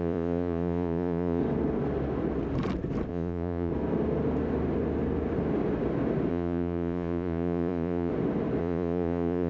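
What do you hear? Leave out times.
Steady road and engine noise of a car driving in city traffic, heard from inside the cabin.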